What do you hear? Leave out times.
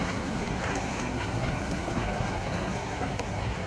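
Wind rumbling steadily on the microphone, with the faint engine of a pickup truck driving slowly off across dirt ground.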